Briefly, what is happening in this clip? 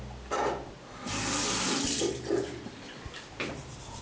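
Bathroom sink tap running into the basin.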